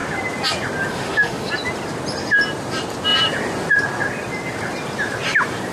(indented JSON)
{
  "title": "Tawharanui Peninsula, New Zealand - Tawharanui Morning",
  "date": "2010-11-14 20:00:00",
  "latitude": "-36.37",
  "longitude": "174.85",
  "altitude": "47",
  "timezone": "Pacific/Auckland"
}